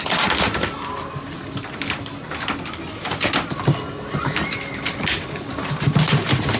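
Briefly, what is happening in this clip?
Small dogs moving in wire pens: irregular clicks and rattles of paws and claws against the wire and the floor, with a few short, high whines.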